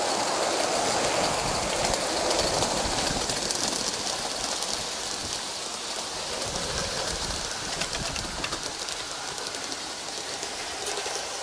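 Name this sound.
model train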